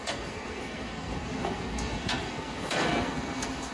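Three sharp metallic clicks and clanks, the loudest near the end, as a hand tool and fingers work on the steel panels of an LED display cabinet, over a steady low rumble.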